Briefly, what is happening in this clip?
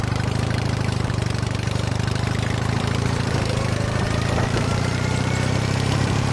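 Racing lawn mower's 16 hp Briggs & Stratton opposed-twin engine running under load as the mower is driven, on a freshly replaced ignition coil that cured its earlier popping and skipping.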